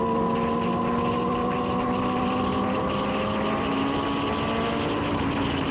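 Several sport motorcycle engines running steadily at slightly different pitches over a constant rush of noise.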